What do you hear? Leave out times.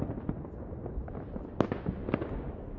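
Many fireworks going off at once.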